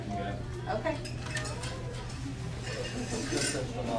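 Light clicks and metallic clinks, scattered through the few seconds with a brighter cluster near the end, over a steady low hum and faint background murmur.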